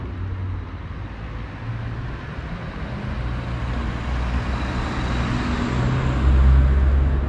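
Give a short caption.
A car driving past on the street.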